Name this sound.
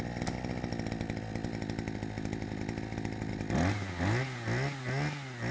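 brush cutter engine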